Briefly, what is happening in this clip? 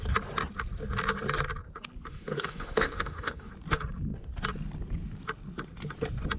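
Wind rushing over an action camera's microphone during a tandem paraglider's flight, with frequent knocks and rattles from the camera pole and harness.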